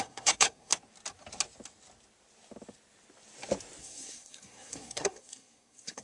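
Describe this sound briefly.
Clicks, knocks and rattles of plastic and metal as a car stereo head unit is worked loose with a screwdriver and slid out of a Chevrolet Cavalier Z24 dash.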